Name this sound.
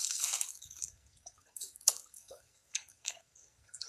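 water splashing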